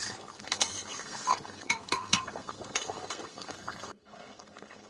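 A metal spoon stirring a thickening chicken curry in a metal pan, clinking and scraping against the pan several times over the bubbling of the simmering gravy. About four seconds in this drops abruptly to a quieter, steady bubbling hiss.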